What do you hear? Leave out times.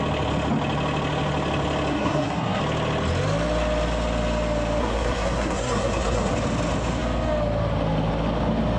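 Bobcat MT100 mini track loader's diesel engine running.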